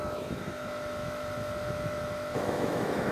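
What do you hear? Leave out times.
A portable 12-volt air compressor, clipped to the car battery, running steadily as it pumps a tyre back up after it was let down for driving on sand.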